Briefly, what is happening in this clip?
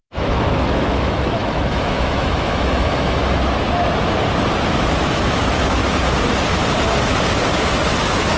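Steady rushing of water on a FlowRider surf simulator.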